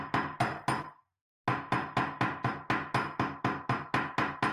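Rapid hammer blows on 14-gauge craft wire lying on a small steel bench anvil, about four strikes a second, each with a short metallic ring. The strikes stop for about half a second about a second in, then resume at a steady pace. The blows flatten the wire link, texturing and work-hardening it.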